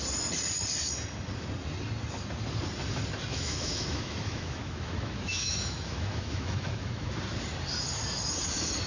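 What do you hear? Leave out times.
A train rolling past with a steady low rumble.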